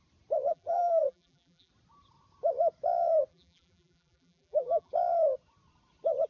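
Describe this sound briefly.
Spotted dove cooing.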